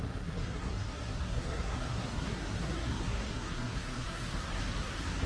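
Steady street noise on a rainy evening: traffic on wet pavement and falling rain, a continuous hiss over a low rumble.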